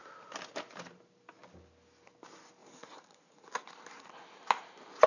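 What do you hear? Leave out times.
Kitchen handling sounds: food packaging rustling amid scattered light clicks and knocks of a metal spoon and containers on the counter.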